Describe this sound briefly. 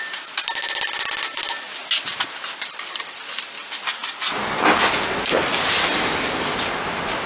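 A small hammer tapping a copper strip on a steel anvil, folding it around a sword blade's tang.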